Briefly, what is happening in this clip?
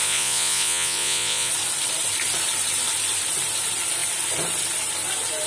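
Chopped onions sizzling in hot oil with whole spices in a steel pot.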